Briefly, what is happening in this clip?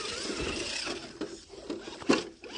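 Electric motor and gear drivetrain of a radio-controlled off-road truck whirring as it crawls over rocks, stopping and starting many times.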